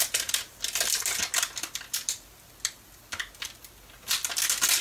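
Light clicks, taps and rustling of stamping tools and paper being handled on a work surface, in a cluster in the first second or so, quieter in the middle, and another cluster near the end.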